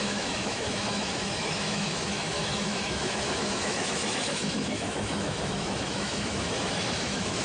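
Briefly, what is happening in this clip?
Empty oil tank cars of a long freight train rolling past: the steady, unbroken noise of steel wheels running on the rails.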